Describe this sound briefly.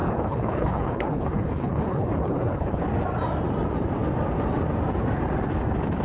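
Loud, steady wind rumble buffeting the action camera's microphone as the paraglider pilot launches and gathers airspeed, with a couple of faint clicks.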